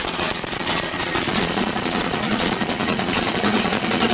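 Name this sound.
car engine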